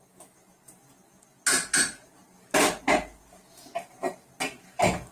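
Kitchen dishes and a serving utensil clinking and knocking together while ravioli are plated, a string of about eight sharp knocks starting about one and a half seconds in.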